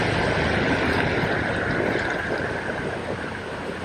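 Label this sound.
water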